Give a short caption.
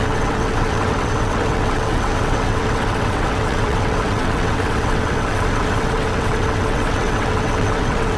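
2001 Jeep Grand Cherokee's 4.0L straight-six engine idling steadily. The engine has an intermittent misfire.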